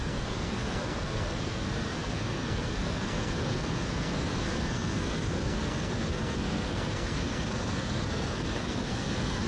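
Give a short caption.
Ocean surf breaking over rocks, a steady rush of churning white water.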